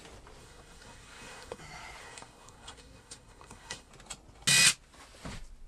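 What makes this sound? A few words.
cordless drill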